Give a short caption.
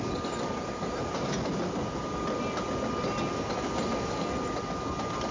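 R32 subway car running along the track.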